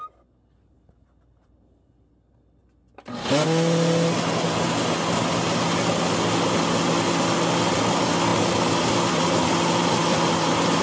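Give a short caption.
A few clicks as the blender jar is seated on its base.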